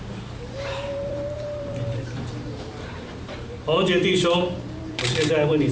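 A man speaking quietly in short phrases from about four seconds in, after a few quiet seconds of low room hum.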